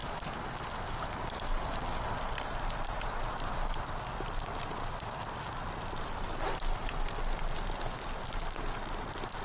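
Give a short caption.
Redwood model house burning in open flame, the wood crackling and popping.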